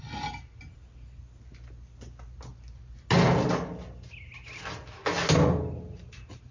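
Two heavy thuds about two seconds apart as concrete cinder blocks are set down into a wheelbarrow, with a few light knocks between them.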